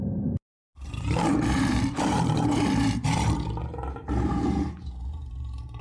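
A steady low hum cuts off about half a second in. A lioness then roars loudly in three long, rough bursts, and the last trails off into quieter, lower rumbling.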